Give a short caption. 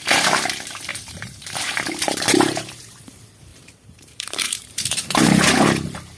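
Soil clods dropped down a plastic borewell casing, splashing into the water a short way down with a hollow ring up the pipe.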